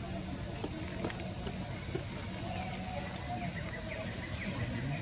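Forest ambience: a steady high-pitched insect whine, with a few faint short chirps and squeaks scattered through it.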